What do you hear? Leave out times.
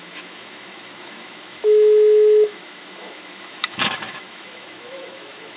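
Smartphone ringback tone of an outgoing video call waiting to be answered.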